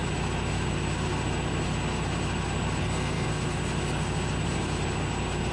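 Steady machine hum with an even hiss, from equipment running in the room.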